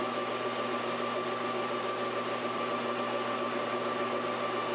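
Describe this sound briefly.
Metal lathe running while a twist drill bores into a copper rod: a steady motor hum with a high whine.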